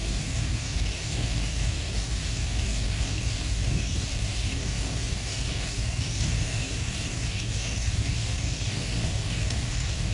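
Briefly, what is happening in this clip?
Steady noise inside a car's cabin while driving in rain: a low road and engine rumble under an even hiss of rain on the windshield and tyres on the wet road.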